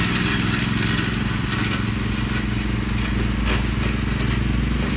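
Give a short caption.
Riding lawn mower engine running steadily under cutting load, growing louder as the mower comes closer. A few sharp cracks and snaps are heard along the way.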